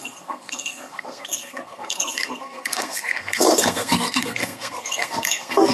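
Labrador retrievers panting, with two louder short bursts about three and a half seconds in and near the end.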